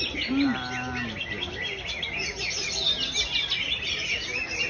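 Cucak ijo (greater green leafbirds) singing at once: fast, varied chirping and warbling phrases that run without pause. About half a second in, a short low call slides up and down and then holds one steady note for about a second.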